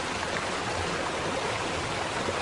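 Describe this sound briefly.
Steady rush of flowing river water, an even hiss without separate splashes.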